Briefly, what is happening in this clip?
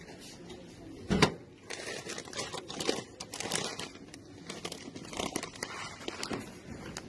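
Plastic pouches of dishwasher tablets crinkling as they are handled and pulled off a shelf.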